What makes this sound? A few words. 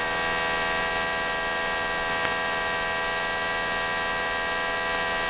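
aircraft engine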